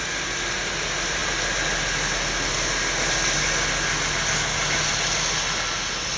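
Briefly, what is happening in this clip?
PKP SU45 diesel locomotive's 12-cylinder turbocharged engine running under power as it pulls away with a coach.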